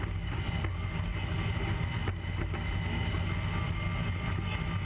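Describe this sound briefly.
Roll-caged off-road sand buggy's engine running steadily at speed, heard up close from a camera mounted on the buggy itself.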